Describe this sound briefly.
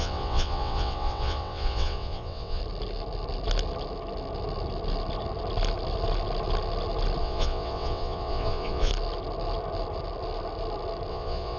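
Ride noise from a bicycle-mounted GoPro.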